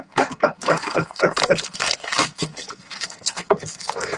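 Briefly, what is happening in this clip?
Clear plastic shrink wrap being torn and pulled off a cardboard trading-card hobby box by hand.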